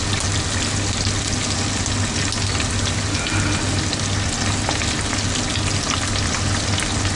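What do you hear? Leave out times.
Eggs frying in hot olive oil in a pan: a steady sizzle with scattered small pops and crackles, as hot oil is spooned over the yolks to set them. A low steady hum runs underneath.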